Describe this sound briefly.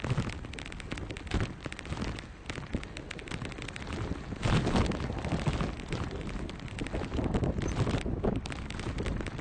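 Wind buffeting the microphone of a camera riding along a paved sidewalk, mixed with rumbling, crackling vibration noise.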